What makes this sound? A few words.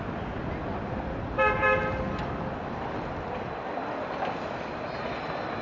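car horn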